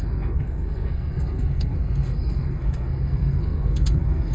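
Low engine and road rumble inside a small hatchback's cabin as it drives slowly, getting a little louder toward the end.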